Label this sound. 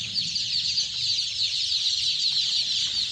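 chicks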